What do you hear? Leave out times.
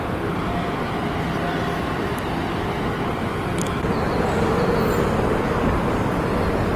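Steady city street ambience, a continuous haze of distant traffic.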